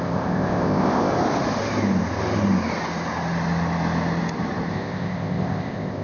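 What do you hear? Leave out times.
Class 165 Networker Turbo diesel multiple unit moving through the station.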